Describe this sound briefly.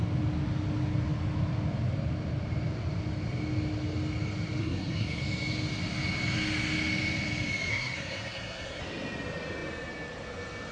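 An RF-4E Phantom II's two J79 turbojets running on the runway at low power: a steady high whine over a low rumble.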